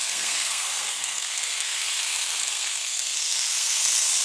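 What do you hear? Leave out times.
Poha-and-rice dosa batter sizzling on a hot tawa as it is spread out in circles with a cup.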